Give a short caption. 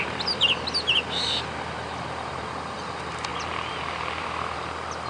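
Twin turbofan engines of a Cessna Citation II/SP jet passing overhead and climbing away after an aborted landing, the jet noise slowly fading.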